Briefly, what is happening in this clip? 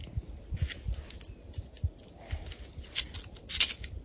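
A campfire under metal skewers of shashlik.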